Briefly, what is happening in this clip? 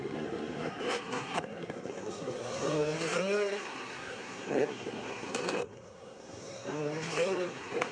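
Motocross dirt bike engines revving over and over, the pitch climbing and dropping with each throttle blip.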